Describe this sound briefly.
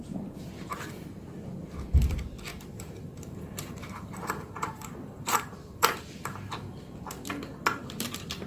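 Irregular light metallic clicks and clinks of a cam timing sprocket and timing chain being handled and seated on the camshaft of a Yamaha Mio scooter engine, with a small pick tool tapping against the metal.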